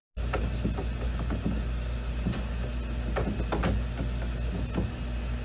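A handful of short, light clicks and knocks over a steady low rumble.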